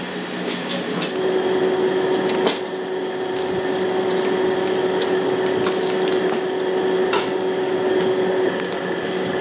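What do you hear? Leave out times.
Stir-frying in a wok over a charcoal stove.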